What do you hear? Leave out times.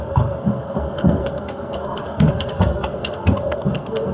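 Keys of a Commodore 128 keyboard being pressed one after another to test them after cleaning.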